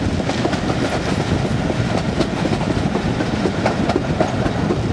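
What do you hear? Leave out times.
Class 37 diesel locomotive's English Electric V12 engine working hard at the head of the train, heard from an open carriage window behind it, over the steady rumble and clickety-clack of the carriage wheels on the rails, with wind on the microphone.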